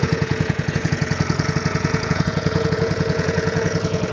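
Small boat engine running steadily at an even speed, with a rapid regular pulse and a constant hum.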